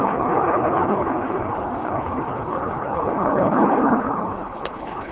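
Roar of a formation of Aermacchi MB-339 jet trainers climbing overhead, swelling about three and a half seconds in and then easing a little. A single sharp click near the end.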